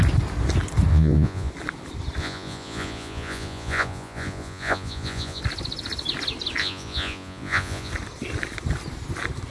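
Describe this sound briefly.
Footsteps on a gravel and leaf-covered forest path, a steady walking pace of short crunches.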